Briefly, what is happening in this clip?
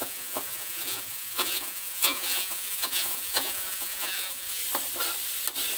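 Ground chili and tomato spice paste sizzling as it fries in a metal wok, stirred with a metal spatula whose edge scrapes and clicks against the pan at irregular intervals.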